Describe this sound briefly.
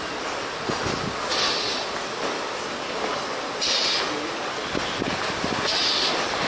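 Outdoor street ambience: a steady background of noise and distant voices.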